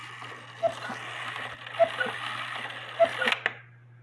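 Cuckoo of a Herbert Herr count-wheel cuckoo quail clock calling the hour: repeated two-note cuckoo calls, high then low, about every 1.2 s. Under them the strike train whirs and clicks, then stops on its own near the end as the count wheel ends the run.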